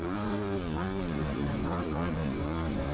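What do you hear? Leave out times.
Honda CRF250RX dirt bike's single-cylinder four-stroke engine revving up and down under hard riding, its pitch rising and falling with throttle and gear changes.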